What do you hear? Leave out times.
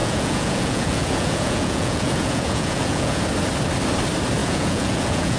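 Large mountain waterfall pouring over boulders: a steady, full rushing of falling water.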